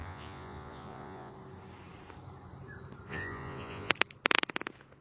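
Outdoor background with a steady low hum and a couple of faint bird chirps, broken about four seconds in by a quick run of sharp clicks and crackles.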